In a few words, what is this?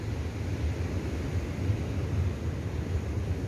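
ocean waves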